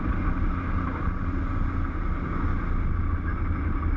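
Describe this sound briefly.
Peterbilt truck's diesel engine running steadily at cruising speed, a continuous low rumble mixed with road and wind noise, as picked up by a camera mounted on the outside of the truck.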